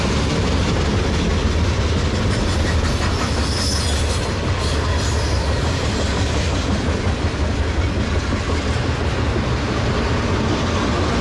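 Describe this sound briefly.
Freight train of tank cars rolling past, its steel wheels running over the rails with a steady, loud rumble.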